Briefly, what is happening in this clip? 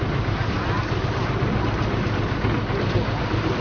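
Tilting-drum concrete mixer running steadily, its motor and turning drum making a continuous loud churning drone.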